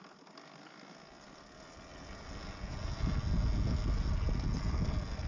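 Talaria Sting MX4 electric dirt bike moving off on a dirt trail. It is quiet at first; from about one and a half seconds in, a loud, uneven low rumble of wind buffeting the microphone builds as the nearly silent electric bike picks up speed.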